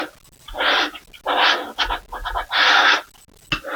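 Plastic scraper rubbed over transfer tape in about six short, faint scraping strokes, burnishing the tape down onto adhesive vinyl.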